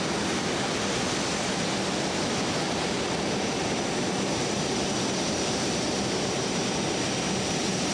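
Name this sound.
jet engine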